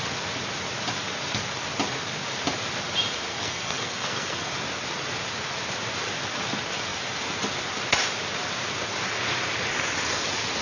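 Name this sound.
electric drill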